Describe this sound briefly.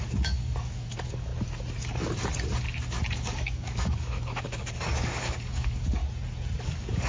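A dog licking and eating food from a hand through a hole in a wooden fence: many quick, irregular licks and smacks over a steady low hum.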